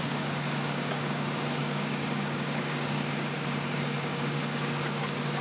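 Plastic-molding machinery running steadily: a constant low hum under a loud, even hiss.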